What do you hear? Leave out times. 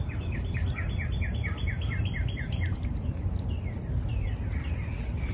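A small solar fountain pump's jet of water splashing and dripping back onto the water in a stone-filled pot, faint and steady.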